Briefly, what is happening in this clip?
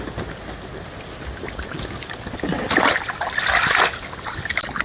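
Muddy canal water being bailed by hand with a plastic basin.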